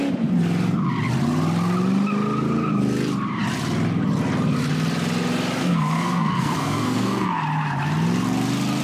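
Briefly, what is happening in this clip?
A car doing donuts, its engine revving up and down while the rear tyres squeal and skid on the asphalt.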